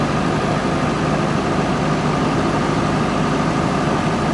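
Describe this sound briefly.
JCB backhoe loader's diesel engine running steadily while its backhoe digs, with a steady high whine over the engine note.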